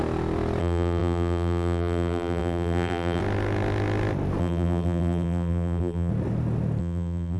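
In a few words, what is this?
motorcycle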